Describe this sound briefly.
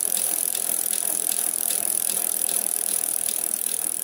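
A steady mechanical rattling.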